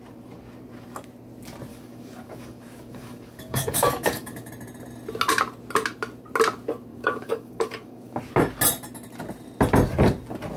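Metal pots and kitchen utensils clattering and clanking at a stovetop: a run of sharp knocks and scrapes that starts about three and a half seconds in, with the loudest clank about eight and a half seconds in, over a steady low hum.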